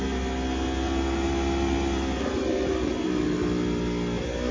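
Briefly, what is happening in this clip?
Aprilia RSV4 RR's V4 engine heard from the rider's seat, pulling hard through a run of bends. The engine note drops and climbs back a couple of times as the throttle is rolled off and on again, with wind rushing past.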